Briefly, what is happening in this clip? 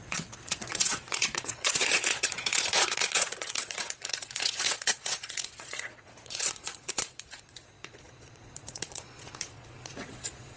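Thin printed plastic wrap being picked at, peeled and torn off a plastic toy capsule ball.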